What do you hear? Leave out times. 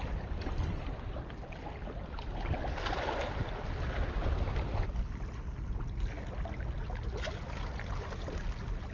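Wind rumbling on the microphone.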